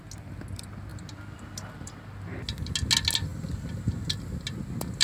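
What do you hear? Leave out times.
Mustard seeds heating in oil in a large aluminium pan, with small scattered pops.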